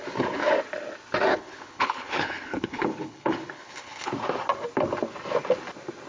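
Hard plastic foosball ball-return track being handled and pushed into place against the table's wooden underside: irregular clattering knocks and scraping rustles.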